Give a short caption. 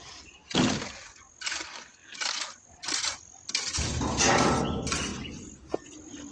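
Steel trowel scraping and tapping on wet concrete while the top of a freshly poured concrete beam is smoothed.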